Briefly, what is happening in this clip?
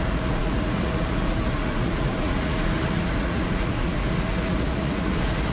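Helicopter in flight heard from inside the cabin: steady, loud rotor and engine noise with a constant whine running through it.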